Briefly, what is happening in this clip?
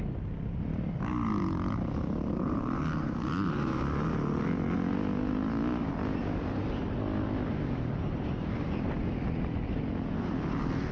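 Motocross bike engine under hard riding, its pitch rising and falling again and again as the rider accelerates, shifts and backs off, heard close up from a helmet camera.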